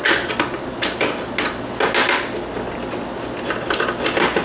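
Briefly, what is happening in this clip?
Screwdriver turning tight screws out of a 3M Cantata 700 tape cartridge's case: irregular clicks and taps.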